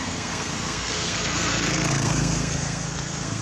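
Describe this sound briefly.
A motor vehicle passing by.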